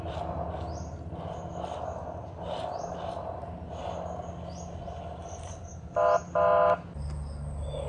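Birds chirping and insects over a steady low hum, broken about two-thirds of the way in by two short, loud pitched tones in quick succession, the second a little longer.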